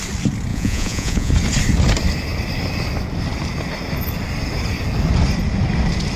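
Mountain bike descending fast on a leaf-covered dirt trail: tyres rumbling over the ground with wind buffeting the action camera's microphone, and a few knocks from the bike over bumps between about a half and two seconds in.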